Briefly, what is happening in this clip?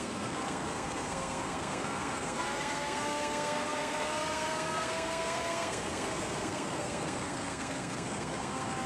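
Motorcycle engine under way with heavy wind noise on the microphone.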